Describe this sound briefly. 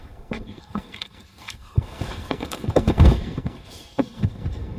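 Footsteps on pavement.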